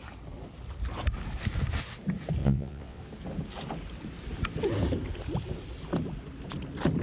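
Wind buffeting the microphone over water lapping against the side of a bass boat, with scattered knocks and rustles of handling.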